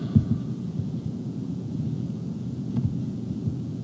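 Low, steady rumbling room noise picked up by the lecture microphone, with a faint click about a third of a second in and another near three seconds.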